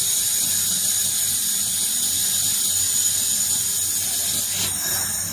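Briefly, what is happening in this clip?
Handheld fiber laser welding gun welding a steel T-joint.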